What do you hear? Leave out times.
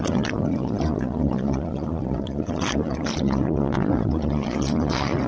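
Wind buffeting the microphone and choppy water sloshing against the hull of a small wooden outrigger boat, with a few sharp knocks and clicks.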